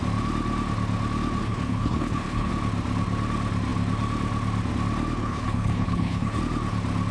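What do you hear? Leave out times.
Kawasaki ZX-14's inline-four engine idling steadily, with a steady high whine running over it.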